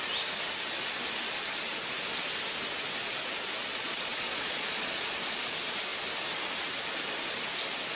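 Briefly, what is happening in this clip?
Waterfall rushing with a steady hiss.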